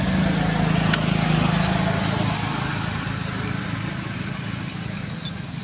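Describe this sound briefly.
Outdoor background noise.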